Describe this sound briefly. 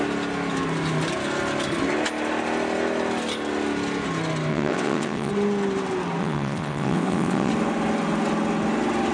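1951 Chrysler New Yorker's 354 Hemi V8 running hard under racing throttle. Its pitch climbs and falls away several times as it revs and shifts.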